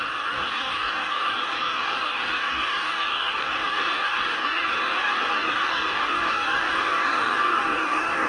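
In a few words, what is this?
RC model engine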